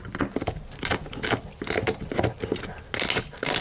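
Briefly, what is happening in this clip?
A Labrador retriever gnawing on a large, hard chew treat: irregular crunches and cracks as its teeth break into it, a few of them much louder snaps.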